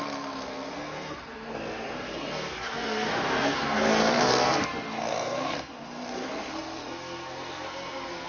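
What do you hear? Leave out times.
Car engine revving up and down over and over with tyres squealing as the car spins donuts.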